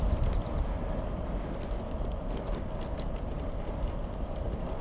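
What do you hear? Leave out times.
Riding noise of a bicycle on a paved trail: wind buffeting the microphone with a low rumble, over a steady hum of tyres rolling on asphalt and a few faint ticks.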